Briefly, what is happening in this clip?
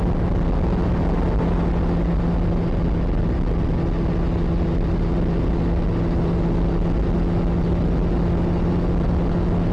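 Yamaha FZ1 motorcycle's inline-four engine running at steady highway cruise.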